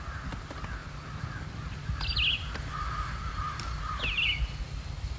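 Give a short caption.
A bird calling outdoors.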